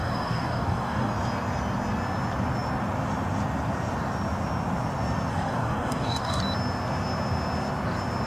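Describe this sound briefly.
Electric motor and propeller of a small foam RC model plane in flight.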